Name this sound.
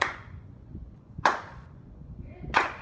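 hand clapping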